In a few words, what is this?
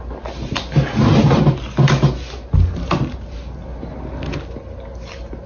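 eating and drinking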